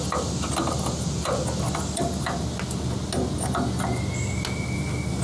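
A hand wrench on the carburetor mounting nuts of a Ford 8N tractor, clicking and clinking as the nuts are tightened. There are about ten sharp, separate ticks at uneven spacing.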